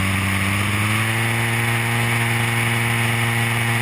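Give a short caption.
DLE 30cc single-cylinder two-stroke gas engine of an RC DHC-2 Beaver model plane, heard from the onboard camera, running steadily.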